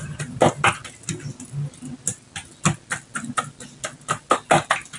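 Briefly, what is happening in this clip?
Hands slapping and patting soft, oiled dough against a countertop while stretching it out thin for melwi flatbread.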